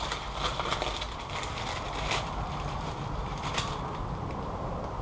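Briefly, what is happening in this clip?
Parts being handled and rummaged through: irregular rustling and crackling with a few sharp clicks.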